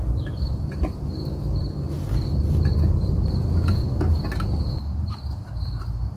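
A cricket chirring in an even, steady pulse, high-pitched. A few faint clicks of a screwdriver prying at the lid of a metal paint can.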